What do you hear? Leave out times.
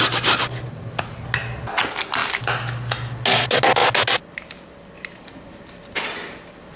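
Close-up food-prep sounds: a fast run of clicks, clinks, knocks and wet squelches as ground meat is kneaded by hand in a glass bowl, glass bowls are handled and an egg is cracked.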